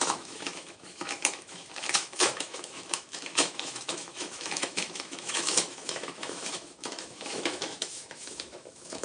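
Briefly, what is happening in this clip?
Paper gift wrapping being peeled off at its tape and unfolded from a cake box.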